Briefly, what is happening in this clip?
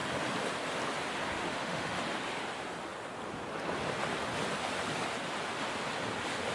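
Small waves breaking and washing up a sandy beach: a steady rush of surf that swells and eases slightly.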